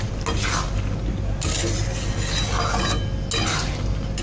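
Metal spatula scraping and clinking against a metal kadhai while stirring boiled chana dal into the masala as it fries, about four strokes.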